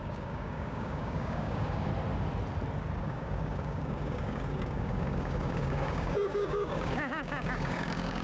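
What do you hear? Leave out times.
Miniature parade cars driving past over steady street noise.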